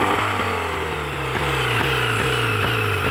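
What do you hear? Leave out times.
A 1999 Mariner 40 hp two-stroke outboard engine runs at a steady idle.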